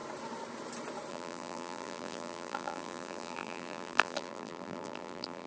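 Silicone spatula stirring flour, oil and water into a dough in a ceramic bowl: faint scraping with a few light clicks, the sharpest about four seconds in.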